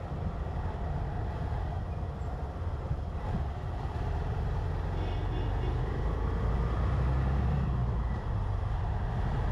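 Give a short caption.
Steady rumble of a motorcycle riding through town traffic, with wind buffeting the microphone.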